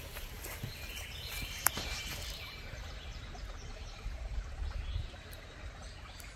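Outdoor creekside ambience: a steady low rumble with faint bird chirps, and one sharp click about two seconds in.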